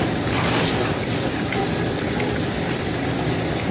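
Chunks of ahi tuna frying in hot oil in a skillet: a steady sizzle with a few faint ticks.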